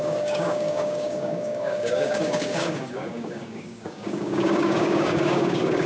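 Indistinct chatter of people waiting in a lecture hall, with a steady thin tone through the first half. The voices grow louder in the last couple of seconds.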